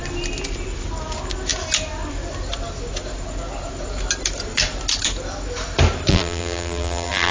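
Automatic wire stripper squeezed on a thick 8 AWG cable: a few scattered sharp clicks and snaps from its spring-loaded jaws, the loudest about five and a half seconds in, then a brief rustle. The tool does not strip the thick wire cleanly with so short a strip length.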